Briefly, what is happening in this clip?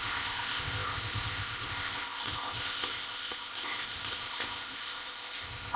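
Chopped onions sizzling in hot oil in a metal pan, with a metal spoon scraping and knocking against the pan as they are stirred.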